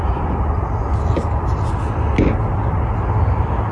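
Outdoor background noise at night: a steady low rumble, with one sharp click a little past halfway.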